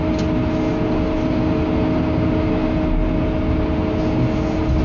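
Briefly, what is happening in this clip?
Excavator's diesel engine running steadily as the machine digs soil, heard from the cab, with a constant humming tone over a low rumble and a few faint clicks.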